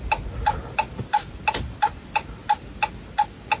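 Chrysler 200's hazard flashers ticking faintly inside the cabin, a steady even click about three times a second.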